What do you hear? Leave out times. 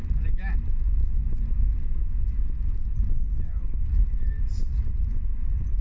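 Steady low road and engine rumble inside a moving car's cabin, with a few brief snatches of a voice.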